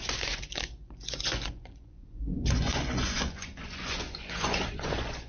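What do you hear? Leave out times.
Plastic carryout bag and paper sandwich wrap being handled and pulled open, making irregular bursts of rustling, crinkling and tearing with short pauses between them.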